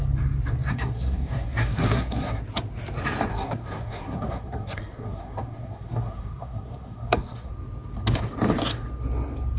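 Handling noise in a car's footwell: rubbing and scraping against plastic trim, with scattered clicks and a louder cluster of them near the end, over a steady low rumble.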